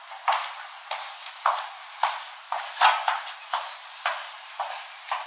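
Footsteps going down a staircase, about two steps a second, thin and tinny with a steady hiss behind them.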